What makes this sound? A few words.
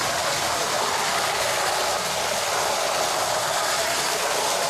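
toy train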